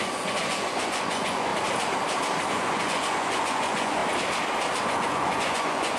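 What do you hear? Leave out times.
Meitetsu electric train passing close by, a rapid limited express. Its wheels clack over the rail joints in a quick, dense run of clicks, with a faint steady whine underneath.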